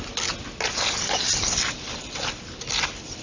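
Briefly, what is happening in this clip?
Hoe scraping and chopping through wet, gravelly concrete mix in a plastic wheelbarrow tub, in irregular strokes.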